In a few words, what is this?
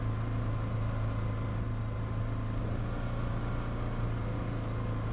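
ATV engine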